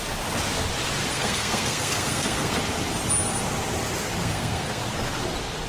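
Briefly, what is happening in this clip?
A steady hiss of rain and wet street noise.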